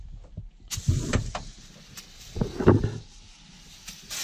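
Aerosol can of degreaser spraying with a steady hiss that starts about a second in, broken by a few dull knocks, the loudest near the middle.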